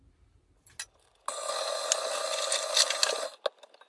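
KitchenAid stand mixer motor switched on, running steadily for about two seconds as it mixes the batter, then shut off. A click comes just before it starts, and a few sharp clicks follow as it stops.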